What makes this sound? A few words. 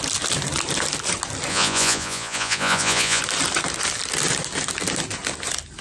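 plastic packaging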